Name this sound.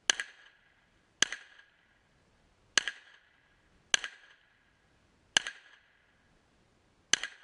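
pistol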